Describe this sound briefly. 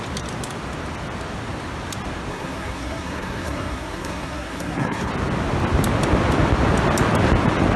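Metal climbing gear, carabiners and cams racked on a harness, clinking in scattered light clicks as a climber moves up a rock crack.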